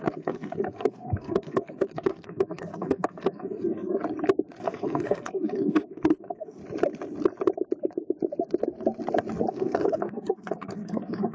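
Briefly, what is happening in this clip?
Underwater sound picked up by a submerged phone: a steady, muffled low rumble of moving water with many irregular sharp clicks and crackles.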